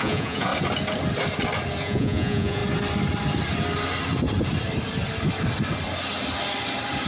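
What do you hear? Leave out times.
Hitachi hydraulic crawler excavator running steadily under load while loading soil.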